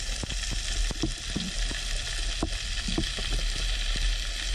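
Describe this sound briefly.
Underwater ambient noise picked up by a camera on a speargun: a steady hiss with a low rumble, with a few small knocks.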